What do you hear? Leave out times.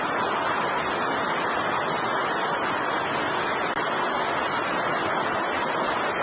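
Jet aircraft engines running on a carrier flight deck.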